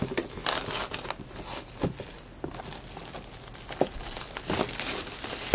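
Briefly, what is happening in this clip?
Plastic shrink wrap being torn and peeled off a sealed album box, crinkling with irregular sharp crackles.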